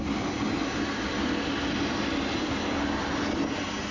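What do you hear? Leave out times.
Wet vac running steadily, sucking the leftover water out of the base of a toilet pan.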